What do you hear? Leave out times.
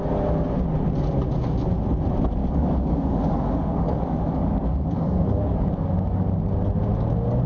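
Mazda MX-5 race car's engine heard from inside the cabin during a fast lap on an ice track, its revs falling and climbing again several times through the corners.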